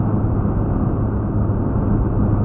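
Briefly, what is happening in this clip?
Steady road noise from a Toyota Tacoma pickup driving at highway speed, heard from a dashcam in the cab: a low, even rumble of tyres and engine.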